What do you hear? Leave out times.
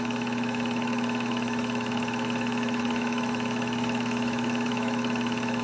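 Sears Tower movie projector running, its motor, fan and film transport making a steady whir with a constant hum.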